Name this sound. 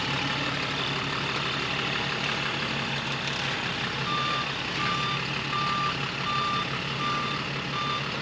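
reversing beeper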